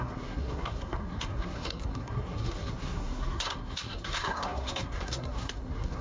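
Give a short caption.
A puppy eating from a stainless steel bowl: irregular crunching, chewing and licking clicks and scrapes against the metal, over a steady low rumble.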